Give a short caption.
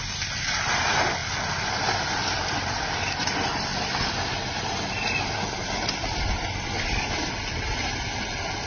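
Steady hissing rush of water jetting from a broken water pipe, with a few louder splashes.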